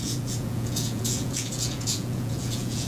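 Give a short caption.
Fingers rubbing and handling a plastic model kit part close to the microphone: a rapid, uneven run of soft scratchy brushing strokes over a steady low hum.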